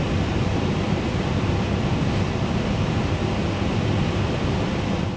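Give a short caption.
Steady rushing noise on the flight deck of an MD-11F freighter standing at the stand. It is an even, unchanging hiss and hum, heaviest in the low range.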